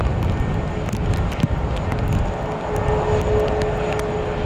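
Jet airliner engine running with a steady low rumble and a steady whine. The whine comes in about a second in and grows louder from about three seconds in.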